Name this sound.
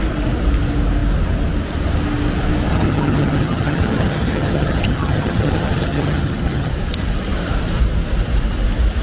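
traffic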